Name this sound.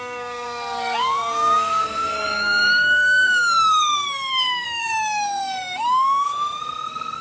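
siren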